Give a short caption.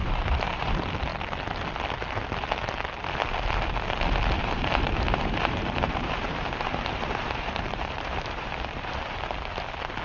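Heavy rain falling steadily, a dense even hiss with scattered sharper taps of single drops.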